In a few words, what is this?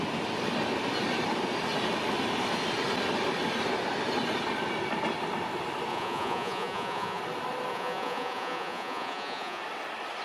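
train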